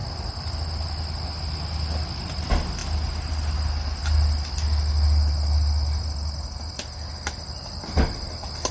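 Insects chirring steadily in a high, even tone, over a low rumble that swells in the middle. A dog gnaws a pig snout, giving a few scattered sharp crunching clicks.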